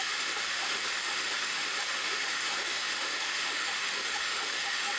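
Battery-powered toy James engine running: its small electric motor and plastic gears whirr steadily, with a faint regular clicking.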